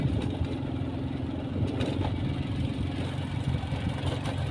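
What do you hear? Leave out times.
Engine hum and road noise of a moving vehicle, heard from on board: a steady low drone under a rushing noise, with a few short knocks and rattles from bumps in the road.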